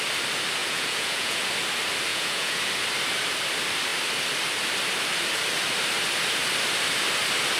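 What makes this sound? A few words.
hiss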